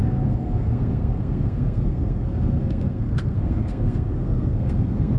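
Steady low rumble of an Airbus A330-900neo's cabin on final approach, engine and airflow noise, with a few faint ticks about halfway through.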